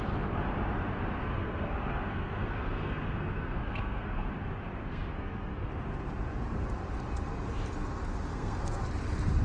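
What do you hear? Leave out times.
City street traffic on wet roads: cars passing with tyre hiss over a steady low rumble.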